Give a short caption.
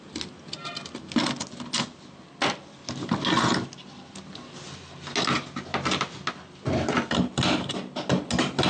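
Irregular metallic clicking, clinking and scraping of hand work on the rusty steel stand of an old exhaust fan: a wrench on a bolt and fingers working a small bolt and nut on the base plate, in short clusters with pauses between.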